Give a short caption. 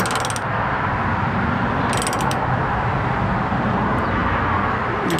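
Socket ratchet wrench clicking in irregular runs as a nut on the truck's frame crossmember is turned, with short pauses between strokes.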